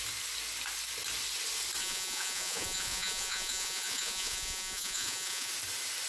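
Ginger-garlic paste sizzling as it hits hot cooking oil with whole spices in a pot: a steady hiss, with scattered sharp pops and clicks through the middle.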